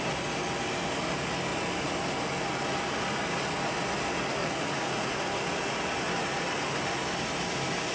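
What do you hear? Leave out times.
Giddings & Lewis vertical turning lathe running under power: a loud, steady mechanical hum and hiss with no knocks or changes.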